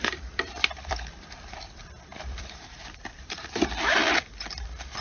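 Zipper on a leather-look toiletry bag being pulled open, with a denser zipping rasp about three and a half seconds in, amid light handling rustles and clicks.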